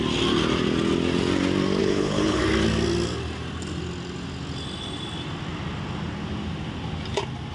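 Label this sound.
road traffic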